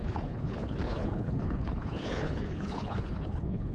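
Water rushing and splashing around a surfboard's nose as it is paddled through chop, with wind rumbling on the board-mounted microphone and small scattered splashes.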